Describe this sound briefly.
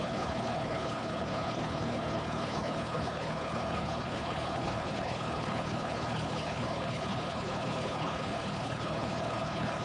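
Steady drone of a small plane's engine and propeller, heard from inside the cabin in level flight.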